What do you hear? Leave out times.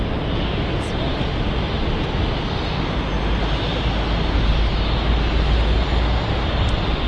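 Airbus A330-200 jet airliner on final approach, its engines a steady rushing drone, mixed with a gusty low rumble of wind on the microphone.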